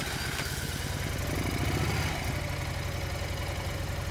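Motorcycle engine just after starting, idling with an even low beat. It runs a little higher and louder about two seconds in, then settles back to a steady idle.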